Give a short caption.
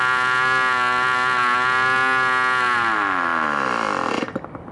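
D-C Tornado Twin, a 5cc boxer-twin glow engine, running steadily at high revs with its propeller spinning.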